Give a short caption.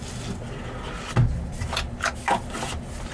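Hands opening a cardboard trading-card hobby box and handling a card in a hard plastic case: scattered knocks and taps.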